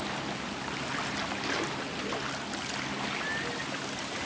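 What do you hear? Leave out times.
A steady rush of water with the even, low hum of a Mercury 115 outboard motor running at low speed under it.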